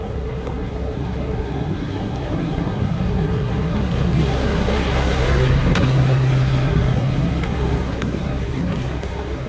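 Low engine rumble of a passing motor vehicle, building to its loudest about halfway through and fading again. A single sharp click comes at the loudest point.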